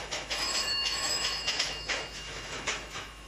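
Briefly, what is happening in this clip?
Telephone bell ringing faintly.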